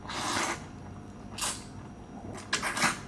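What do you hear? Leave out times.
Close-up eating sounds of beef noodle soup.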